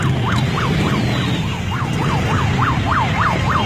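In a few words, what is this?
police siren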